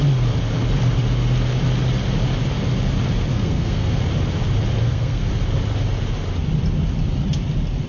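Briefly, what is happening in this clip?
The 2020 Dodge Challenger Scat Pack 1320's 6.4-litre HEMI V8, heard from inside the cabin while driving.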